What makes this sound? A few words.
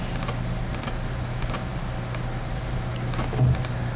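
keyboard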